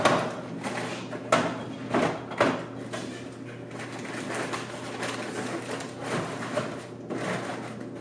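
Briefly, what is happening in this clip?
Groceries being unpacked and put away: irregular rustling, knocks and clatters of bags, produce and cupboard doors, over a steady low hum.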